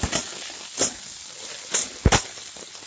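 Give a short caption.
Sliced onions sizzling in hot oil in a metal kadai, with a spatula stirring them and scraping and knocking against the pan in many sharp, irregular strokes.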